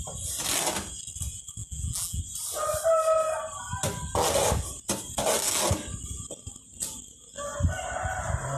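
A rooster crowing twice, about two and a half seconds in and again near the end, the second crow falling away at its close. Between the crows comes the louder scraping of a trowel spreading wet cement mortar in a tile mould.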